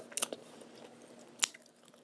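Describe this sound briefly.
Close-up crunching and chewing of a baked clay pot piece coated in Multani mitti paste: many sharp, irregular crunches as the fired clay is bitten and ground between the teeth.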